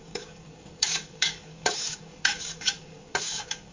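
A spoon scraping granulated sugar off a steel plate into a pot of cooked mung beans, in about six short scraping strokes as the sugar slides in.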